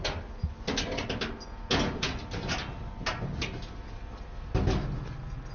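Irregular knocks and clatters, with two heavier thumps about one and a half and four and a half seconds in.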